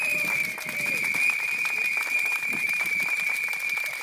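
Crowd applauding, with dense clapping, under one loud, steady high-pitched whistle-like tone held throughout.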